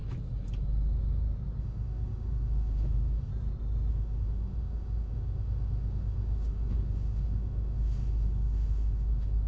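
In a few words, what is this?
car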